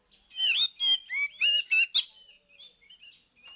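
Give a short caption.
Oriental magpie-robin (kacer) singing.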